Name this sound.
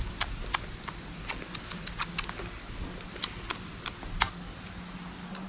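clicks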